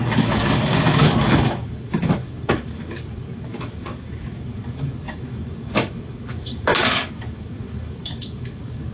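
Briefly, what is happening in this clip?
Electric home sewing machine running as it stitches a zigzag seam through stretchy fabric.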